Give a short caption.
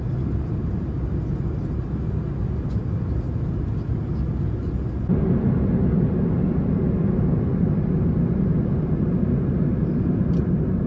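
Steady cabin noise of an Airbus A330-900neo in cruise, a low rumble of airflow and its Rolls-Royce Trent 7000 engines heard from an economy seat.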